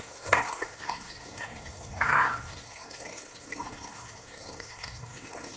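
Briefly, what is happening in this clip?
Sliced onions frying in hot oil in a steel pot: a steady sizzle.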